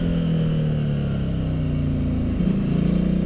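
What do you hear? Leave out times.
Ducati Hypermotard's L-twin engine pulling the bike uphill, its pitch rising as it accelerates and falling as the throttle rolls off, over and over through the bends.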